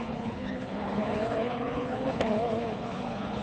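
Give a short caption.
Rally car engine revving hard and changing pitch as the car accelerates, brakes and turns round the stage.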